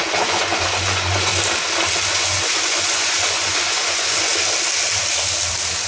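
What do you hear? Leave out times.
Poori deep-frying in hot oil in a steel kadai: a steady sizzle and bubble of oil around the dough.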